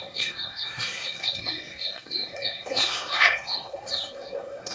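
Domestic canary singing a phrase of short repeated high notes, about four a second, that stops about four and a half seconds in. A brief rustling noise about three seconds in is the loudest sound.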